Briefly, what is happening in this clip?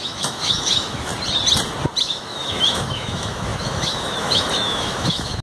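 Small birds chirping over and over in short, high, falling notes.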